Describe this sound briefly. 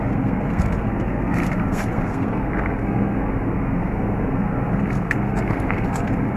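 A gloved hand squeezing and tossing marinated raw chicken pieces in a stainless steel bowl: scattered soft wet squelches and small clicks over a steady low hum.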